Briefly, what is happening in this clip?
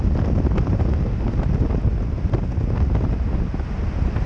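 Steady, loud wind rushing over a helmet-mounted camera microphone on a BMW R1200GS Adventure motorcycle cruising at highway speed, with the bike's running and road noise low underneath.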